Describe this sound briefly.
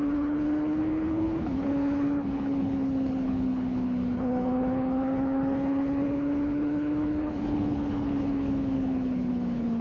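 Benelli 600i inline-four motorcycle engine with dual SC Project exhausts, under acceleration.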